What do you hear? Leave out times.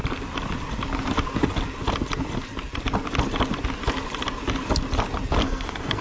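Mountain bike riding down rocky singletrack: tyres rolling and knocking over rocks and roots with the bike rattling, many sharp knocks over a steady buzz.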